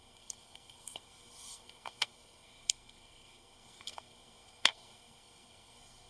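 A handful of light, sharp clicks and taps at irregular intervals, the loudest about four and a half seconds in, from small objects being handled at close range. A faint steady hum sits underneath.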